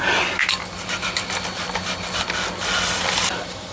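A cloth rag being handled and rubbed: irregular scratchy rubbing that grows hissier from about a second in, with a sharp click about half a second in.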